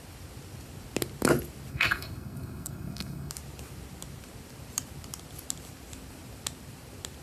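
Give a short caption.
Handling sounds of lipsticks and craft scissors.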